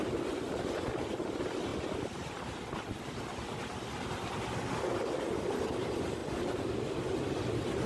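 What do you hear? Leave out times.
Freight train of open wagons loaded with coal rolling past at close range, a continuous rumble and rattle of wheels on rail.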